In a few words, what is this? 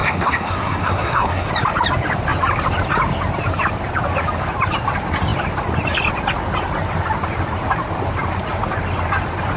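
chicken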